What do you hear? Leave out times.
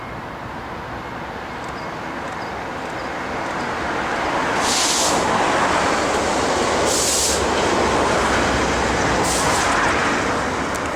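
Class 67 diesel locomotive hauling a railhead treatment train, approaching and passing beneath. The engine and wheel noise build up to a steady loud rumble.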